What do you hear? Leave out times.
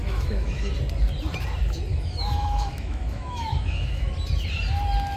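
Birds calling: scattered short whistles and chirps.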